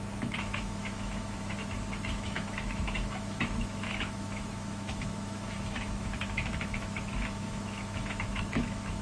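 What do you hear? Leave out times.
Computer keyboard typing in irregular bursts of keystrokes over a steady low hum.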